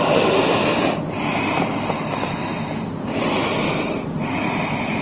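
A woman breathing slowly and deeply during a held yoga pose: about four breath sounds, alternating in and out, each a second or more long with short pauses between.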